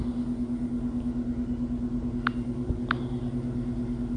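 A steady low hum with a faint, even pulse, broken by three short, light clicks: one about halfway through, another under a second later, and a third at the end. The clicks fit fingertip taps on a phone's touchscreen while paging through a Bible app.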